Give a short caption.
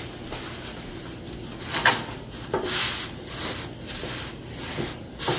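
Kitchen handling sounds while a paratha cooks on a flat pan: scattered soft taps, rubs and knocks as it is pressed down with a cloth.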